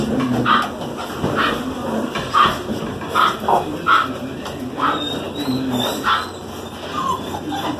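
Australian Shepherd puppies yipping and whimpering as they play-fight over toys, short high cries about once a second, some sliding in pitch.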